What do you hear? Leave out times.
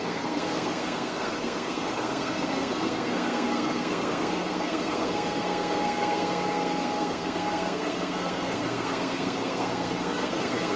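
Loud, steady machinery noise in a ship's engine room: a dense, even rumble with several steady hums in it, running without a break.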